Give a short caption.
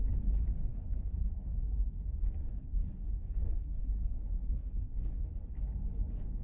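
A car driving on the road, with a low road and engine rumble and scattered small knocks.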